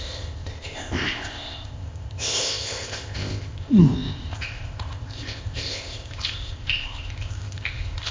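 Close-up eating sounds: fingers squishing rice and fish curry together on the plate, then wet chewing and lip smacks, over a steady low hum. About three and a half seconds in, a brief falling vocal sound from the eater is the loudest moment.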